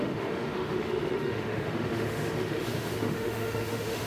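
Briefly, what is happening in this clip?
Freight train passing.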